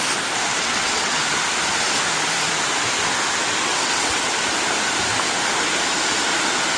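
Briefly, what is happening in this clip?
Güzeldere waterfall rushing steadily, heard close by from the footpath.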